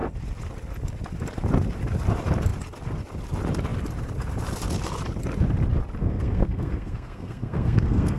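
Mountain bike riding down rocky singletrack: tyres rolling over loose stones and the bike rattling with frequent small knocks, with wind buffeting the microphone.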